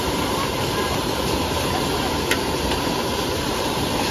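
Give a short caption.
Instant noodles frying in a large steel wok, a steady hiss of sizzling and steam.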